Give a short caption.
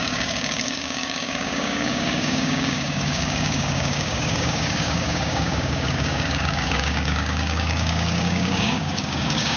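Custom and classic American cars driving off one after another, each engine accelerating past and rising in pitch.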